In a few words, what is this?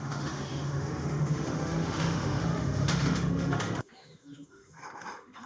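pouring water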